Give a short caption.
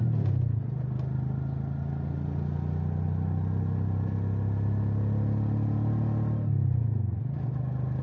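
Motorcycle engine running under way.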